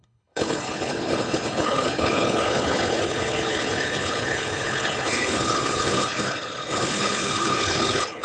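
Homemade table saw's circular blade ripping through a wooden board: a loud, steady sawing noise that starts abruptly under half a second in, with a brief dip near the end.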